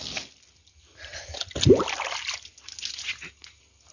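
Water thrown onto a pickup truck's windshield and bonnet, splashing and running off the metal in a few separate splashes, the loudest about two seconds in.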